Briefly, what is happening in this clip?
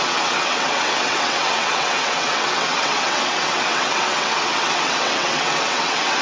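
A few short squirts of a spray bottle.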